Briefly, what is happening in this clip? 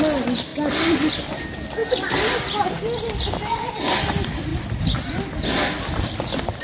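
A herd of zebu cattle walking on a dirt lane, with the steady clop and shuffle of many hooves and people's voices over it.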